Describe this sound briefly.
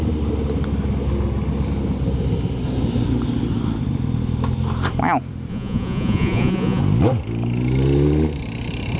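Motorcycle engine running through an exhaust with the silencer taken off, leaving only the pipe, pulling through traffic: its pitch climbs under throttle.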